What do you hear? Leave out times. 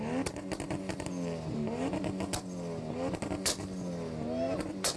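Nissan Skyline R32 engine revved hard over and over.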